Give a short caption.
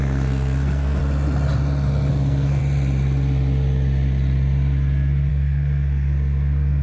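Cat skid steer's diesel engine running steadily at close range.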